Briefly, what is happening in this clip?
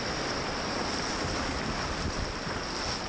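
Rushing whitewater of a river rapid around a kayak, with paddle strokes and water splashing against the hull, and wind and water buffeting the camera microphone.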